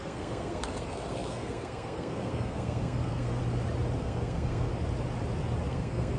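Steady rush of turbulent water below a hydroelectric dam, with a low rumble underneath that grows stronger a few seconds in.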